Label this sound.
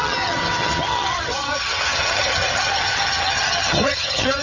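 goal horn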